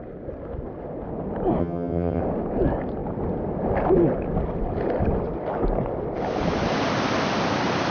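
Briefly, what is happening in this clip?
Whitewater rapids heard from a camera carried by a swimmer in the current.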